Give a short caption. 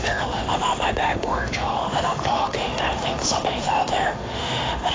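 A woman whispering in short, breathy phrases, with scattered light clicks.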